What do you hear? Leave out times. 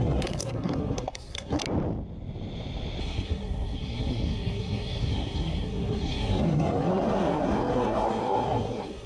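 Wind rushing over an action camera's microphone in flight under a tandem paraglider, loud and gusting, with a faint steady high tone above it. A few sharp clicks come near the three-quarter mark.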